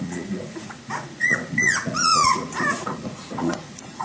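Young puppies whining and squealing. From about one and a half seconds in comes a run of high squeals that fall in pitch, the loudest just before halfway.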